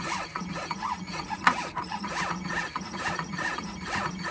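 Creation Kingcut CB630H vinyl cutter cutting vinyl: its drive motors whine in quick rising-and-falling sweeps, about two a second, as the blade carriage and roller move back and forth, with sharp clicks in between.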